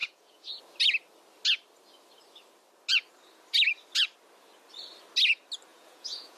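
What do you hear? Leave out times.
House sparrow chirping.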